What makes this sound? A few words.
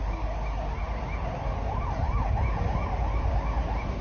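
siren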